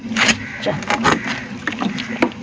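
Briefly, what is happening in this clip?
Hands scraping and scooping dry, dusty powder.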